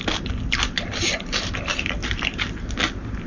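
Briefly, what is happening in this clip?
Close-miked eating of pani puri: crisp, hollow fried puri shells crunching and cracking as they are bitten, with wet chewing of the masala filling and spiced water.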